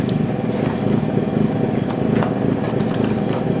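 Steady mechanical rumble of road works outside, a jackhammer breaking up the road, with a few faint clicks from a model airplane box being handled.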